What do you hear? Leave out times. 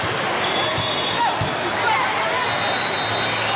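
Volleyball being struck during a rally in a large hall: a jump serve and a few sharp hits of the ball, spread through the rally. Under them runs a steady din of many voices from players and spectators.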